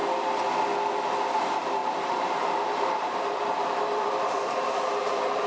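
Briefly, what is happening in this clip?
Blown plastic film extrusion line running: a loud, steady mechanical whir with several steady tones in it.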